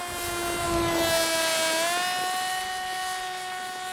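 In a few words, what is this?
RC airplane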